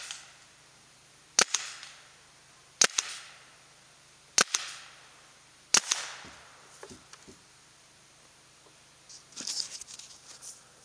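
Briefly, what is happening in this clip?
Tippmann TPX paintball pistol, fitted with a home-milled valve, firing single shots over a chronograph.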